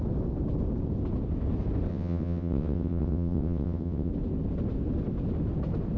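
Berner Oberland Bahn narrow-gauge train running, heard on board as a steady low rumble of wheels on rails with a few faint clicks.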